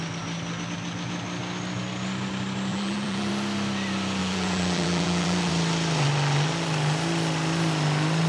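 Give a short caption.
A turbocharged 466-cubic-inch hot farm tractor diesel running hard under load as it pulls the sled.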